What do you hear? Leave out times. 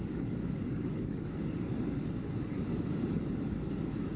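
Steady low cabin noise of a Boeing 737 airliner on approach, the engines and airflow heard from inside the cabin at a window seat.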